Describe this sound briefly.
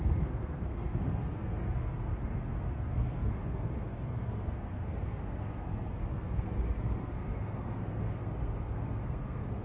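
Steady outdoor city background noise, a low rumble with no distinct events standing out.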